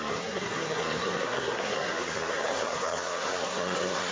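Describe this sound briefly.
Four speedway solo bikes racing, their 500 cc single-cylinder methanol engines running hard.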